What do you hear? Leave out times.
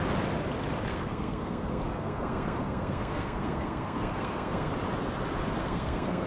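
Surf breaking and washing up the beach, with wind rumbling on the microphone.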